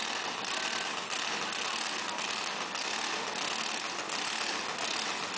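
Junior dragster's single-cylinder engine idling, loud and steady with an uneven pulse.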